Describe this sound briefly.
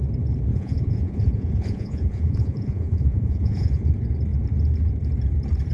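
ATR 72 twin turboprop engines and propellers heard from inside the passenger cabin, a steady low drone on the runway.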